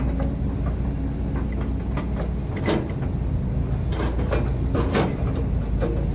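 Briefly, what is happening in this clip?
Hydraulic breaker on a Volvo EC210D excavator hammering concrete in bursts of rapid blows.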